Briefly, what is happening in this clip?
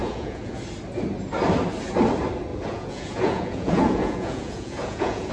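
Ironwood IR-3015F/3E fiber laser sheet cutter at work, its gantry and cutting head moving in quick stop-start strokes.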